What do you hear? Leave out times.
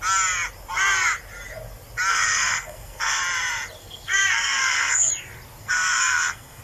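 A crow cawing.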